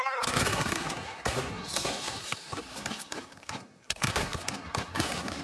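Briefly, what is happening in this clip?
A ragged volley of rifle fire from a line of shooters, many shots overlapping in quick succession.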